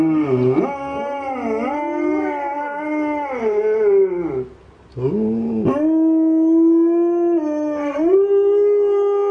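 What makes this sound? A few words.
dog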